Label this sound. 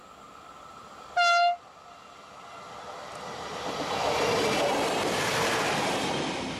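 diesel railcar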